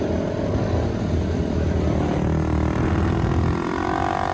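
Small 110cc dirt bike engines running as several bikes ride along a dirt trail, with a steady rumble underneath. One engine note rises a little near the end.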